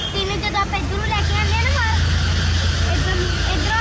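Background voices with a steady low rumble underneath that grows louder about a second in.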